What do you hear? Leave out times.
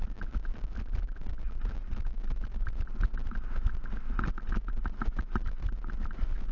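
Mountain bike rattling and clattering over a rough, stony dirt trail, heard from a camera mounted on the bike, with wind rumble on the microphone.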